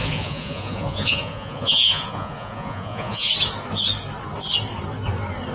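Young macaque crying in five short, high-pitched squeals, spaced about half a second to a second apart between one and five seconds in.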